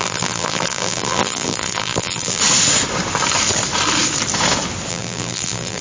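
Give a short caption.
Hands crushing and crumbling blocks of reformed gym chalk into powder: a steady gritty crunching.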